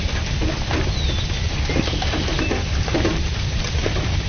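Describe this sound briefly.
Rain falling on two empty saucepans, one dark coated and one stainless steel, on a metal grate: irregular taps of single drops over a steady patter.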